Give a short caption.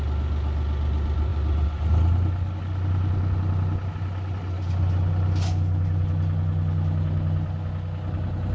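John Deere utility tractor's diesel engine idling steadily.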